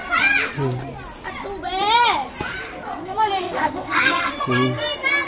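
Many children's voices chattering and calling out over one another, high and overlapping, with a lower voice or two among them.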